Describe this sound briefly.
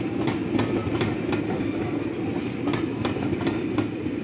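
Electric locomotive and its train of passenger coaches rolling past, the wheels clicking rhythmically over rail joints over a steady rumble.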